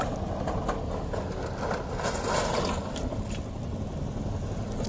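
Small fish stirring in shallow water in a metal basin: scattered light slaps, splashes and clicks over a steady low rumble.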